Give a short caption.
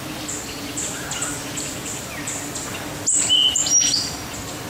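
Small birds chirping in short bouts of high, quick falling calls, spaced out with quiet gaps, over a faint steady low hum.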